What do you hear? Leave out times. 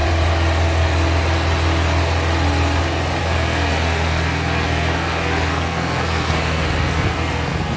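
Ford 6610 tractor's four-cylinder diesel engine running steadily as it pulls an implement through the field.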